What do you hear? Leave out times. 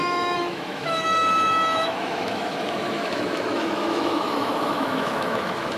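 Sound decoder in a model Class 21 diesel locomotive sounding its two-tone horn.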